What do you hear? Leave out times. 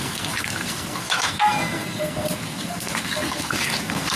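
Water splashing and sloshing in a metal basin as hands wash tomatoes and cilantro.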